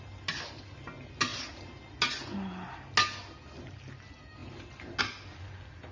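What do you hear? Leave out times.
Metal spatula scraping and clanking against a wok while stir-frying squid in thick sauce.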